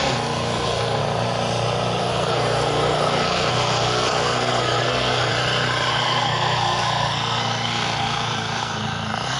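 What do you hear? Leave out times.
Pickup truck engine held at high revs under heavy load while pulling a weight-transfer sled.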